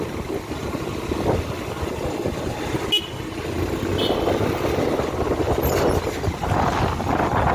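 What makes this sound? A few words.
road traffic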